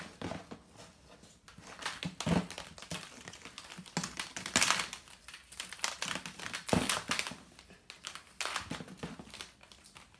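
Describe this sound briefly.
Hollow plastic Easter eggs strung on a garland clacking and knocking against one another and against a thin plastic basket as they are piled into it, in irregular clusters of clicks and rattles.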